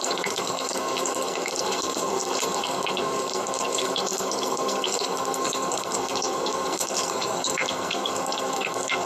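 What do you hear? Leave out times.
Cauliflower fritters frying in hot oil in a nonstick pan: steady sizzling with frequent small crackles and pops, over a faint steady hum.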